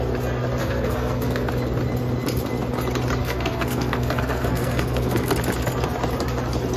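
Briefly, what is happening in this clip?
Steady diesel engine hum of a passenger train standing at the platform.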